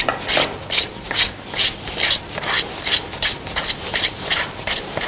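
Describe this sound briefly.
A peeler scraping the edge of a slab of dark chocolate into shavings.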